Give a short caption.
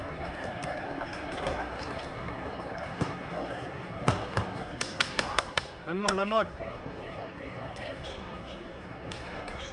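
Table tennis ball clicking off paddles and the table, over the steady hubbub of a large hall full of matches and voices.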